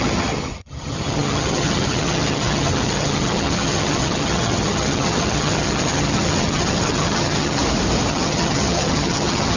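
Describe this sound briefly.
Gunlock Falls: overflow from Gunlock Reservoir pouring over sandstone ledges in a loud, steady rush of white water.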